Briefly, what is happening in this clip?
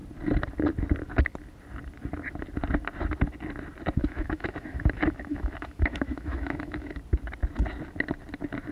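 Water sloshing and splashing around a waterproof camera housing as it is moved at and just below the surface of shallow water, with many small knocks and clicks from handling.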